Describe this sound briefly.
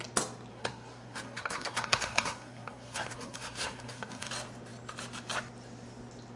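Celery root being sliced on a Japanese mandoline with julienne teeth: a run of short, quick slicing strokes, over a faint steady hum.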